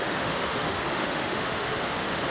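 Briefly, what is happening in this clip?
Steady rushing roar of a nearby waterfall, loud and unbroken.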